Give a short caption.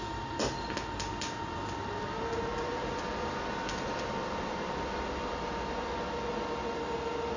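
TIG welding on a steel hydraulic line with an HTP Invertig 221 inverter welder: sharp crackles of the arc starting.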